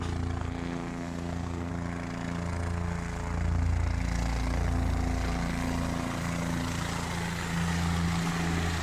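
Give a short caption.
Helicopter flying low overhead: the steady beat of the main rotor over the turbine's loud rushing noise.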